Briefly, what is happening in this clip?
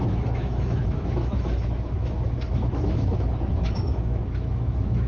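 MTR Adtranz-CAF electric multiple unit running along the line, with a steady low rumble of wheels and traction equipment and a few faint clicks.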